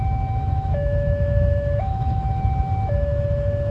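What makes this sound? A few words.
level crossing alarm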